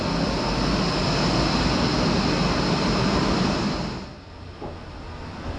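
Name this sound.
factory machinery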